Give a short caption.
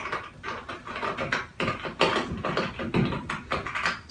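A knob being unscrewed by hand from the threaded mount of a solar-panel foot: a run of quick, irregular clicks and small scrapes of the parts being handled.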